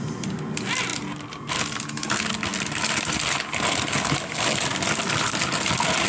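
Plastic zipper-lock bag crinkling and rustling as it is handled and squeezed, a busy crackle that starts about one and a half seconds in.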